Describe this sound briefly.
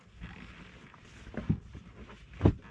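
Rustling and handling of camping gear while a bed is set up.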